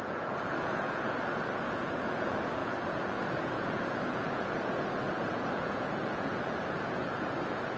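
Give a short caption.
Ocean waves breaking and washing up the shore: a steady, unbroken rush of surf.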